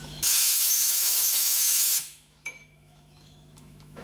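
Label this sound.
lathe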